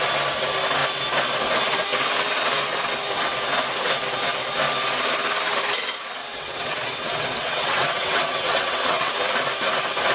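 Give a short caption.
Electric hand mixer running steadily, its beaters churning thick cream in a glass bowl.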